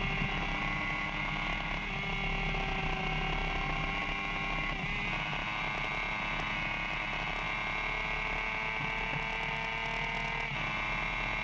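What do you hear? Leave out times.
2015 BMW S1000RR inline-four sport bike engine held at high revs in sixth gear near top speed, about 180+ mph. The pitch stays steady apart from a few slight dips and recoveries.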